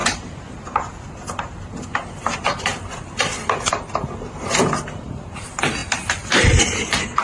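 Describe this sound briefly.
Rapid, irregular clicking and scrabbling as a pet hamster scurries over a hard floor and climbs its cage.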